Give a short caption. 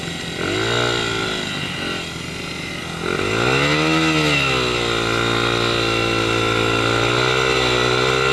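Dirt bike engine revving.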